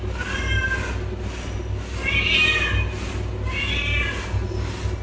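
Domestic cat meowing faintly three times, short calls that rise and fall in pitch, the middle one the loudest.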